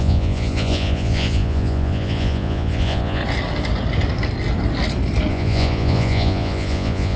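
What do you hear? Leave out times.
Kids' bicycle and kick scooter rolling on wet pavement: scattered light mechanical clicks and rattles over a steady low outdoor rumble.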